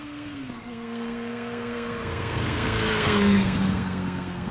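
2001 Yamaha R6's 600 cc inline-four riding past: the engine note builds to its loudest about three seconds in, then drops in pitch and fades as the bike rides away.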